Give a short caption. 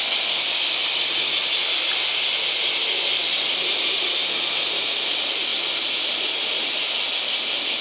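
Chorus of cicadas.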